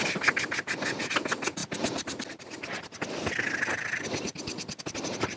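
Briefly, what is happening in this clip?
Fine 1200-grit wet-and-dry abrasive paper rubbing back and forth in quick, light strokes over a small hand plane's finished handle. The result is a faint, fast scratching that knocks the top off the finish.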